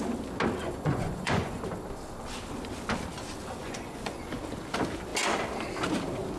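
Scattered knocks and clunks of a person climbing onto a pickup's dropped tailgate and into its bed while handling gear. The loudest, a longer clunk, comes about five seconds in.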